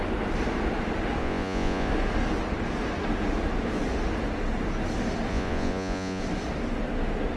Poznan, Jerzyce, at the office, small larder - out of the window of small larder
street ambience recorded from a small window in a back room in the office. heavy traffic, cars, trams, all trains heading north and east swing on the tracks nearby